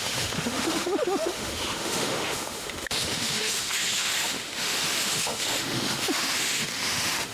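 Duck call blown by a hunter in a series of separate notes.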